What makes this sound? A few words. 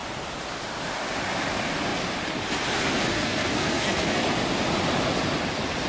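ocean waves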